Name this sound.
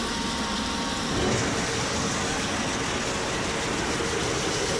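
grain auger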